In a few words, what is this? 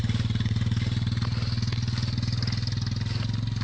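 vehicle engine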